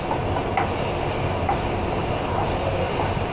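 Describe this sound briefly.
Garlic paste sizzling in hot oil with cumin seeds, the tempering (chhaunk) for a mango pickle, as a spatula stirs it round a nonstick kadhai with a few sharp taps against the pan.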